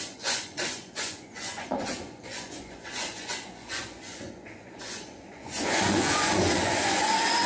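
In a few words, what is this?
power drill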